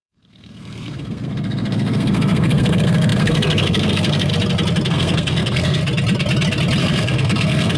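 Swapped-in Chevy 350 small-block V8 running in the S10 Blazer, fading in from silence over the first two seconds and then holding a steady, loud, rapidly pulsing note.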